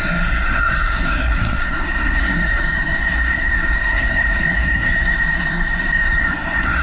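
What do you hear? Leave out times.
Motorbike engine under way with heavy wind rumble on the bike-mounted microphone.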